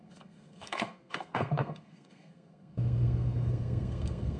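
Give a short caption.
A heat gun and a plastic parts box being set down on a wooden workbench: a few light knocks.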